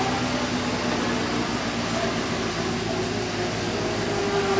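Steady mechanical whir with a low hum, like a fan or blower running, growing slightly louder near the end.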